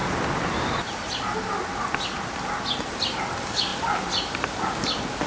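Small birds chirping faintly: short, falling chirps repeated about twice a second, with softer lower notes and a few light clicks.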